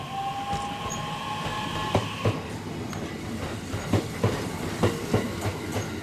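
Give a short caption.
JR East E131-series electric train pulling in alongside the platform.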